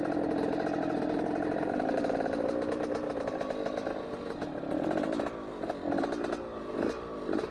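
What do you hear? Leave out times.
Trail motorcycle engine revving and pulling under load, its pitch rising and falling over and over, with a few short dips in level.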